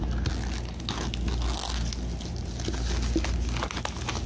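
Packaging of a boxed pair of bone-conduction headphones being opened: irregular scraping, crinkling and small clicks as the box's seal is slit and the wrapping handled.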